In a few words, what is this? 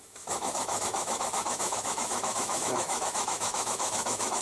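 rubbing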